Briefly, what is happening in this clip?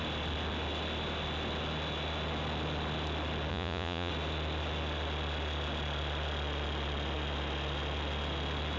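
WLtoys V912 electric RC helicopter's motor and rotor heard from on board, very loud and steady: a low rotor hum under a thin, high motor whine.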